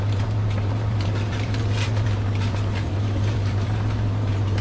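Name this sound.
grill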